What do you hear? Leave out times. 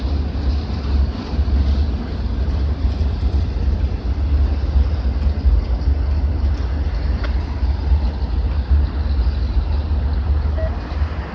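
Freight train of autorack cars rolling slowly past, a steady low rumble of wheels and cars on the rails.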